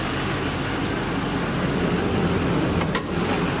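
6.6L Duramax LMM V8 turbo-diesel idling steadily and running smoothly, with two sharp clicks near the end.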